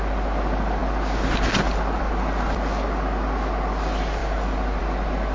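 Steady background noise over a constant low hum, with one brief louder noise about one and a half seconds in.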